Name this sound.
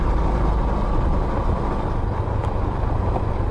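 motorcycle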